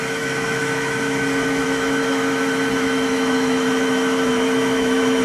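Steady electric motor hum with a whine, from the PT6 inertial separator's electric actuator driving the bypass door closed as engine anti-ice is switched off. It gets slightly louder toward the end.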